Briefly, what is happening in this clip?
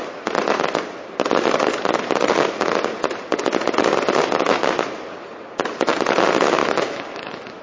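Aerial fireworks bursting into crackling stars.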